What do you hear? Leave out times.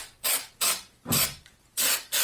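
Aerosol can of speckle-finish spray paint: the can is shaken in runs.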